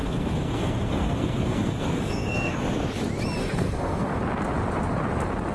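Ocean surf breaking on a sandy beach, with wind buffeting the microphone: a loud, steady rush. Two short high-pitched calls rise and fall about halfway through.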